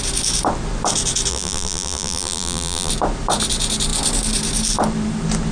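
Small blue hobby servo motor stepping its horn through its sweep under Arduino control: a fast, buzzy, ticking chatter of small steps about a tenth of a second apart. It is broken twice by short pauses that start and end with a click as it reaches a limit and reverses, and it goes quiet about four and a half seconds in when the push button is released.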